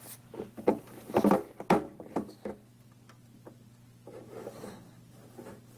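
Handling noise from a hand-held recording device: a quick run of taps and scrapes in the first three seconds, loudest about one and a half seconds in, then fainter rubbing. A steady low hum runs underneath.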